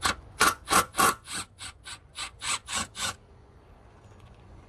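Small Milwaukee Fuel cordless impact wrench run in about a dozen short trigger bursts, three or four a second, backing out a transmission range sensor bolt; the bursts stop a little past halfway.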